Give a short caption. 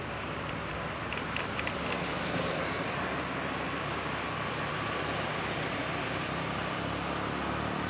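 Motor scooter riding along a road: a steady engine hum under constant wind and road noise.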